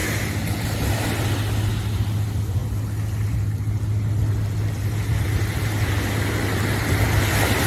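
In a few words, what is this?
ocean waves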